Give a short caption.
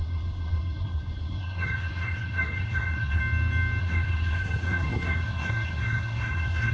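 Approaching CSX freight train's lead diesel locomotives rumbling, louder as they draw near.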